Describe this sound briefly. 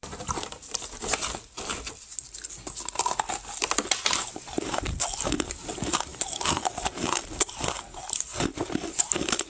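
Close-miked chewing of Chinese loess clay mixed with a paste: continuous wet crunching and crackling as the clay is bitten and chewed.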